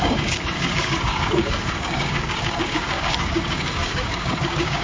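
Small boat engine of a motorized outrigger fishing boat running steadily, a low mechanical rumble.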